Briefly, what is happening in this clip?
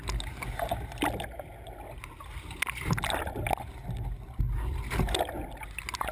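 Wind buffeting the microphone and water rushing against a Laser 2000 dinghy's hull as it sails heeled hard over.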